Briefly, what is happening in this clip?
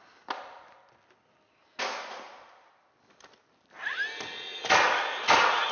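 A nail gun firing a string of single shots into a trim board fixed to wooden beam framing.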